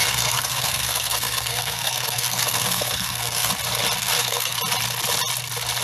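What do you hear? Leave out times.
Shower water spraying steadily onto long wet hair, a continuous even hiss.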